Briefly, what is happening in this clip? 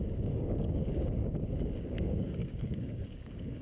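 Mountain bike rolling fast downhill on a dirt and gravel track, heard from a handlebar-mounted camera: a low rumble from tyres and wind on the microphone that surges and fades.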